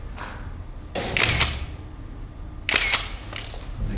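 Press photographers' still cameras firing at the posed group: shutters clicking with film advancing, in two short bursts about a second and a half apart.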